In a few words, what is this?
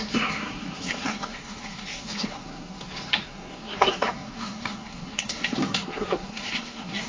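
handling noise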